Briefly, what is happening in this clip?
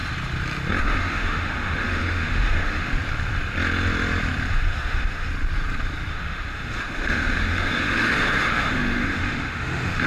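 Honda CRF450 motocross bike's single-cylinder four-stroke engine, heard from on board, revving up and backing off again and again as it is ridden hard around a dirt track. Three sharp knocks are spread through.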